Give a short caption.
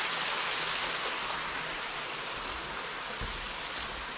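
Small waterfall splashing steadily down onto rocks: a constant rush of falling water.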